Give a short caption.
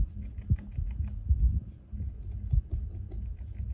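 Richardson's ground squirrel chewing cabbage leaf: quick, irregular crunching clicks, with low thumps.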